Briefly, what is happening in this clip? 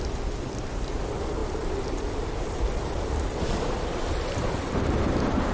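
Steady rain falling.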